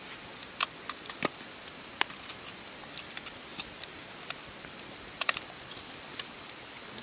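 Wood fire crackling in a metal fire pit, with scattered sharp pops, over a steady high-pitched trill of night insects.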